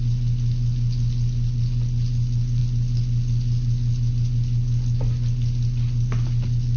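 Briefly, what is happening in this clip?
Potato pancakes frying in oil in an electric skillet: steady sizzling over a constant low hum.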